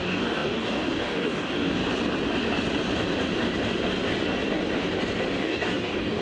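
Freight train rolling past: a steady rumble of steel wheels on the rails, picked up by a trackside webcam's microphone.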